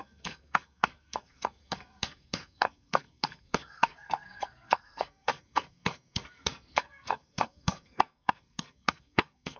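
Wooden pestle pounding chili and garlic into a spice paste in a mortar, a steady rhythm of dull strikes about three to four times a second.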